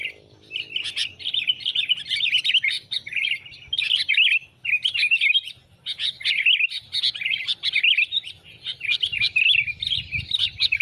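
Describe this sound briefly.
Sooty-headed bulbul (kutilang) calling in a dense, continuous chatter of rapid chirps, broken by a few short pauses. This is a lure call played to draw wild bulbuls in for trapping.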